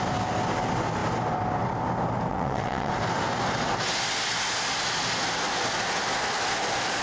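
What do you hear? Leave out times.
Sandblaster blasting crushed-glass media through a hose nozzle: a loud, steady rush of air and grit over a low hum.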